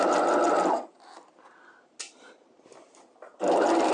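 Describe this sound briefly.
Sewing machine stitching a seam.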